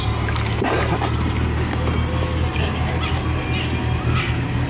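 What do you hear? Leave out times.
Outdoor ambience of birds chirping off and on.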